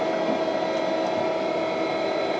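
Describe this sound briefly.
Graziano GT 300 CNC lathe running, a steady mechanical hum with several held whining tones, as its tool turret slide traverses slowly at the reduced speed allowed with the door open.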